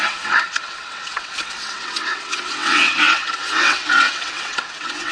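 A man grunting and straining with effort several times while wrestling a dirt bike up a steep sandy bank, with scrapes and knocks of the bike against the sand.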